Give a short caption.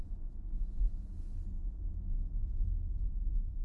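Cadillac XT5 cruising on the expressway: a steady low road and tyre rumble.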